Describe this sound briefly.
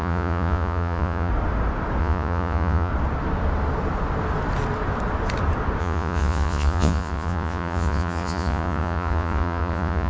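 Steady rumble of road traffic crossing the highway bridge overhead.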